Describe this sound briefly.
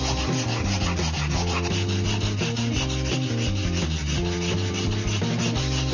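A scissor blade rubbed back and forth across a wet whetstone.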